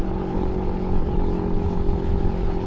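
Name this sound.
warning siren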